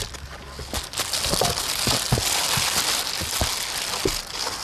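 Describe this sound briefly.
Hands working flour into raw chicken drumsticks in a metal tray: soft rustling and crinkling of flour and a plastic glove, with scattered sharp knocks.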